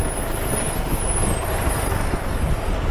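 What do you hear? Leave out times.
Motorcycle riding on the highway: wind rushing over the microphone, with the engine running underneath.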